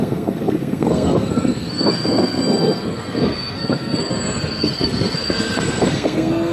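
ParkZone Visionaire RC plane's electric motor and propeller whining as the plane flies overhead, the pitch rising about six seconds in. Gusty wind buffets the microphone throughout and is the loudest sound.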